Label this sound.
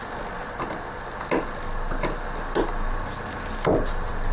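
hand tool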